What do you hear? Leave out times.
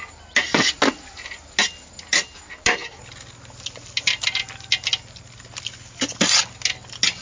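Metal slotted spatula clinking and scraping against a large aluminium pot as a batch of fried rice is mixed, in quick, irregular strokes.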